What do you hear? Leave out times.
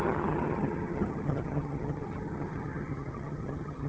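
Wind rumbling on a phone microphone carried on a moving bicycle, with vehicles passing close by on the road.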